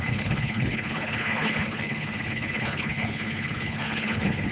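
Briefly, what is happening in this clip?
A small engine aboard an outrigger fishing boat running steadily, an even hum with no change in speed, with a few light knocks over it.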